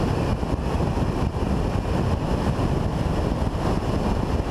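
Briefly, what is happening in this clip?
Steady wind buffeting on the microphone of a GoPro mounted on a 1979 Yamaha XT 500, with the bike's single-cylinder four-stroke engine running at a steady cruise underneath.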